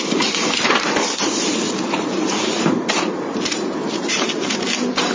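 Pages of a printed book being flipped by hand close to the microphone: paper rustling and crackling, with many short sharp clicks of handling.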